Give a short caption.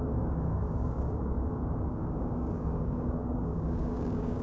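Old Town ePDL kayak's electric drive motor running with a steady hum, its pitch wavering slightly.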